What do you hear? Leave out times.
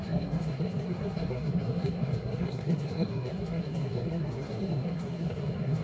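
1957 Blackstone 350 automatic washer spinning its stainless-steel tub, the motor and transmission running with a steady mechanical hum.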